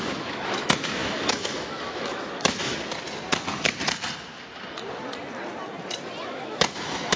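Shotguns fired at close range in quick, irregular succession: about a dozen sharp blasts over the chatter of a street crowd.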